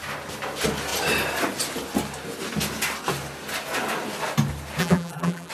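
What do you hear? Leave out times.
Footsteps, scuffs and knocks of a person clambering over debris and past a loose rusty metal sheet in a small room, with many short irregular clatters.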